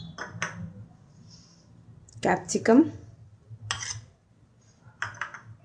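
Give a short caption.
Short knocks and clinks of kitchen bowls and a utensil as chopped vegetables are tipped from small bowls into a plastic mixing bowl, a handful of sharp taps spread unevenly through.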